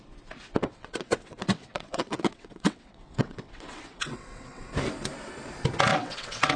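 Kitchen handling noise: a string of sharp knocks and clacks, then a longer stretch of clattering and scraping, as plastic food tubs and a large aluminium pot are handled.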